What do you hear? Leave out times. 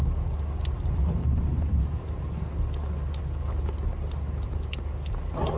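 Heavy rain pouring down: a steady hiss of rainfall with scattered drop ticks, its character changing at two cuts. In the later part a low rumble of thunder runs under the rain.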